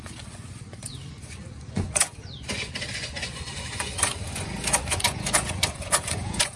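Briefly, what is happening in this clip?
Lever-type hand riveter setting pop rivets through a motorcycle's number plate.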